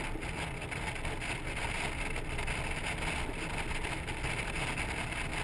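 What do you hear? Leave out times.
Honda Gold Wing motorcycle cruising at highway speed, heard from the trailer it tows: a steady rush of wind and road noise with the engine's hum underneath.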